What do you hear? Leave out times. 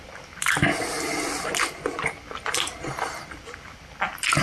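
Close-up eating sounds of a man chewing hand-fed mouthfuls of rice and glazed grilled chicken: irregular sharp clicks and smacks of the mouth.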